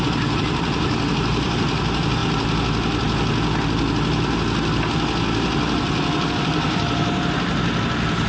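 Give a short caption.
JCB 3DX backhoe loader's diesel engine running steadily as the backhoe digs and swings soil.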